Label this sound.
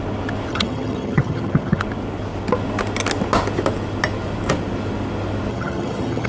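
Lego door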